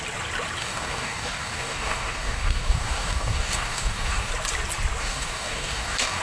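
Shallow stream running over rocks, a steady trickle. A low rumble joins it from about two and a half seconds in, with a few sharp clicks.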